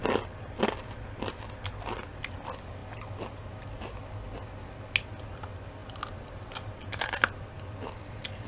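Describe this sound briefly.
Close-up biting and chewing of crispy deep-fried chicken.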